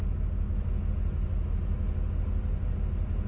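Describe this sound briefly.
Diesel engine of a Tadano rough-terrain crane running steadily, heard from inside the operator's cab as a constant low hum while the crane holds and moves a load.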